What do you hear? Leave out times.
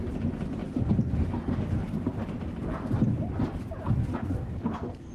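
Hankai Tramway streetcar running on its rails, heard from inside the car: a steady rumble with scattered clicks from the wheels.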